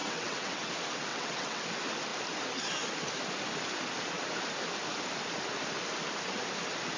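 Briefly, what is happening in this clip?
Steady, even hiss of background noise.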